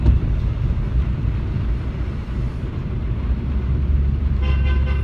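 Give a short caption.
Steady low rumble of a van's engine and tyres, heard from inside the moving vehicle.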